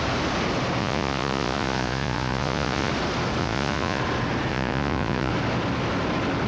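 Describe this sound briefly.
Wind of a large tornado rushing steadily, an even noise with a low rumble under it.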